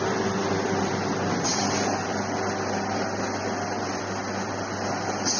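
Steady hum and whir of machinery running, with a low electrical buzz underneath and no change in pace.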